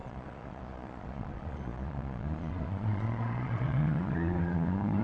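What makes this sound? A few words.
vehicle engine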